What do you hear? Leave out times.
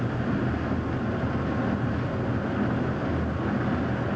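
SR.N4 hovercraft's gas-turbine engines and air propellers running steadily under way, heard on board as a continuous drone with a low hum.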